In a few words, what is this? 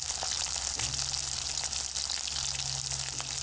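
hiss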